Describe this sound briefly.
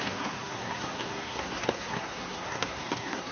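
Rain falling on a plastic tarp shelter: a faint, steady patter of many small drop ticks.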